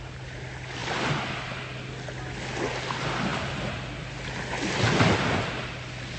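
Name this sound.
sea waves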